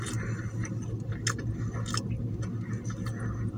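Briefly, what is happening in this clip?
A person quietly chewing a mouthful of grilled chicken sandwich, with faint mouth clicks and small smacks now and then.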